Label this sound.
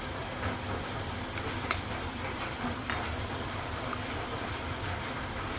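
egg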